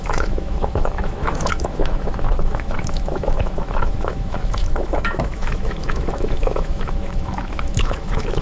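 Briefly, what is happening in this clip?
Close-miked eating sounds: chewing and slurping of chewy flat glass noodles and braised ox knee in spicy sauce. Many small wet mouth clicks run throughout.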